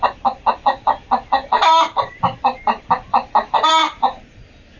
Making Eggs - 39 Alston, UK - Fresh Eggs
These ladies where making fresh eggs
England, United Kingdom, 27 March